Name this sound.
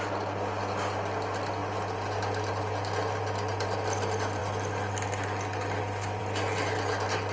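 drill press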